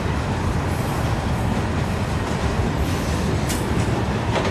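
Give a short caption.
Freight train of covered hopper cars rolling past close by: a steady rumble of wheels on rail.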